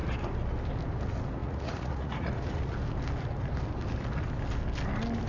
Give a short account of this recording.
dog in the gallery, Sony PCM D50